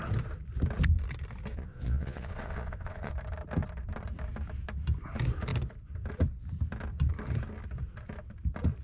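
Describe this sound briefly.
Channel-lock pliers working at the cap of a brass water pressure reducing valve to unscrew it: a run of short clicks and knocks.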